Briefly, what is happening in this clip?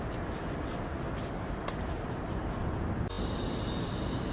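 Tennis balls struck by rackets during a doubles rally, a few sharp pops, over a steady low rumble of road traffic.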